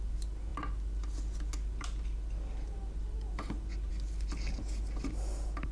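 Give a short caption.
Scattered small clicks and short scrapes of a large 150 W soldering iron's tip being worked against an aluminium battery post and its solder pad.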